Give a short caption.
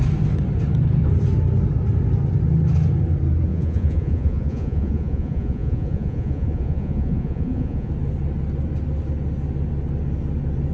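Cummins ISL9 diesel engine of a 2011 Orion VII 3G transit bus running as the bus drives, its drone swelling and easing off with the throttle.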